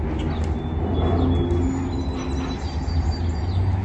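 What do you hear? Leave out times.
Small birds chirping and calling, short high whistled notes, over a steady low rumble. A few light knocks of footsteps on wooden dock planks.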